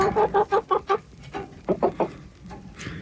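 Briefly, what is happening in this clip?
Rooster clucking close at hand.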